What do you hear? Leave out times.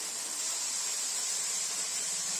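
Small waterfall splashing onto rocks and a shallow pool: a loud, steady hiss of falling water.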